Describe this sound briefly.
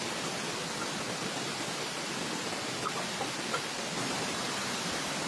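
Steady rushing of a river and small waterfall.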